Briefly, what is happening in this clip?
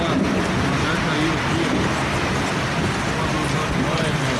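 Heavy rain and wind pouring steadily through a storm-torn hangar roof.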